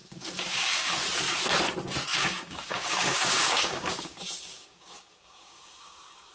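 Large sheet of kraft pattern paper rustling and sliding on the table as it is handled and turned, with one sharp knock about one and a half seconds in. The rustling dies away about four and a half seconds in.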